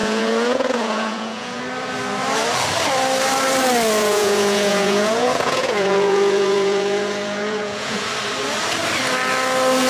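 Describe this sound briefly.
WRC Rally1 rally cars' turbocharged four-cylinder engines at full throttle on gravel stages. The engine note climbs and drops sharply at each upshift or lift, with a hiss of gravel and dust thrown from the tyres. Several cars pass one after another.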